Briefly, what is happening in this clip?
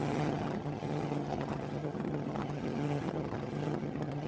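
Raider 26 powerboat's 460 cubic-inch Ford big-block V8 running at speed through a Volvo Penta DPX sterndrive, a steady engine drone with wind buffeting the microphone.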